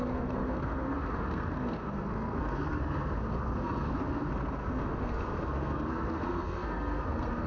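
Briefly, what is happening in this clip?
Onboard sound of a dirt-track autocross buggy's engine at race pace, its pitch repeatedly rising and falling as the driver accelerates and backs off, heard from inside the cockpit over heavy wind and tyre noise.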